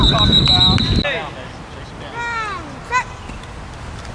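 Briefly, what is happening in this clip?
Spectators shouting over wind buffeting the microphone.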